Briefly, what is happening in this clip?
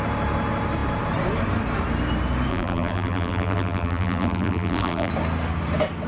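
Inside a 2002 Gillig Advantage transit bus under way: its Cummins ISC inline-six diesel and Voith automatic transmission run steadily, the engine note shifting as the bus speeds up and slows.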